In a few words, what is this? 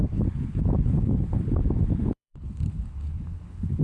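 wind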